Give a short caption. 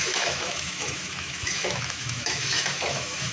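Dry poha (flattened rice) with onion and green chilli being stirred and tossed in a kadhai with a steel spatula while it roasts: a faint steady rustling and frying hiss, with a few sharper scrapes and clicks of the spatula against the pan.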